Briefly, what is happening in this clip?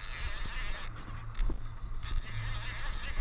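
Boat engine running steadily at a low hum, with a rushing hiss of wind and water that swells and fades several times.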